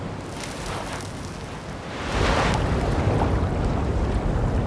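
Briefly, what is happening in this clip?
Soft swishes of sand being flung by a nesting green turtle's flippers.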